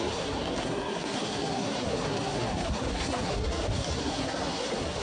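Outdoor city ambience: a steady wash of noise with uneven low rumbling, loudest about two to three and a half seconds in.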